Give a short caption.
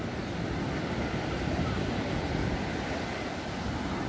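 Storm surf breaking on a sandy beach: a steady, dense wash of waves, with wind buffeting the microphone.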